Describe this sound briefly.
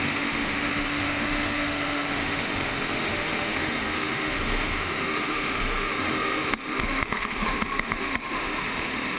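Racing kart's small single-cylinder engine at race pace, heard from on board, its pitch dipping and rising with the throttle through the corners.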